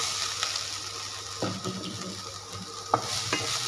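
Chopped onions added to hot oil in a non-stick kadai, starting a sudden, loud sizzle. A spatula stirs them, scraping or tapping the pan a few times.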